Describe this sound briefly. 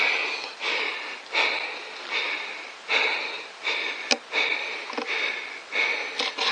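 A squirrel calling.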